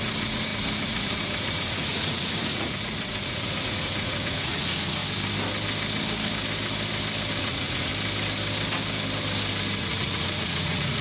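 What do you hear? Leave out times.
Case mini excavator's engine running steadily, with a constant high whine over it, while the machine is worked into position on a flatbed truck.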